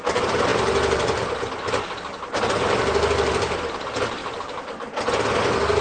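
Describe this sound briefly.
Gravely 817 walk-behind tractor engine starting through its newly installed muffler.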